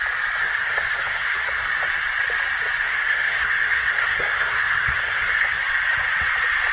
Simpson Park Lake, Valley Park, Missouri, USA - Fishing Boat Electric Motor
Underwater hydrophone recording of fishing boat starting its electric motor and passing.